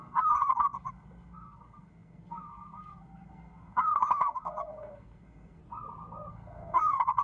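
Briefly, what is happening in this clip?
Zebra dove (perkutut) cooing.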